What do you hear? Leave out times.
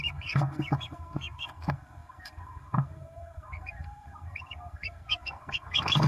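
Newly hatched ducklings peeping, quick runs of short high calls, with a few bumps among them.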